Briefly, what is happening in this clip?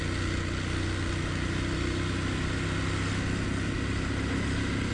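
Dual-sport motorcycle engine running at low revs while riding slowly.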